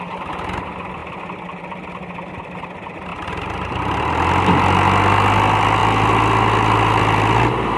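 Fiat 480 tractor's three-cylinder diesel engine working as it pulls a trolley loaded with soil over soft dirt. The engine note grows louder about four seconds in as it takes the load.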